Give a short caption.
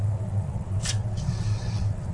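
Scattered small metallic clicks and clinks as pliers grip and bend a thin wire push rod into a Z-bend, over a steady low hum.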